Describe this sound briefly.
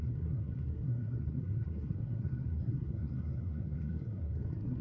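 Airliner cabin noise during the climb after takeoff: a steady, loud low rumble of engines and airflow, with a faint steady high whine.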